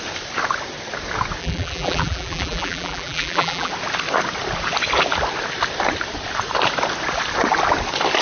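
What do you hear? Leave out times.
Footsteps wading through shallow river water and over wet gravel: irregular splashing, sloshing and crunching steps over a steady rush of water.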